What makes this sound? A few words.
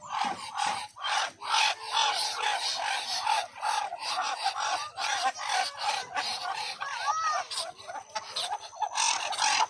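duck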